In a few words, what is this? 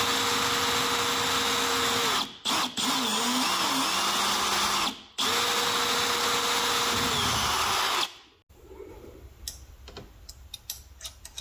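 power drill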